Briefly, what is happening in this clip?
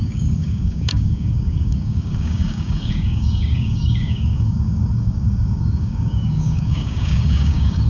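Outdoor riverside ambience: birds calling in short clusters of quick chirps over a steady low rumble.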